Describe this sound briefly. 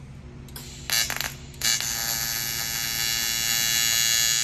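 TIG welder's AC arc buzzing on aluminum plate while two plates are fused into a tack without filler rod. It comes as a couple of brief arc starts.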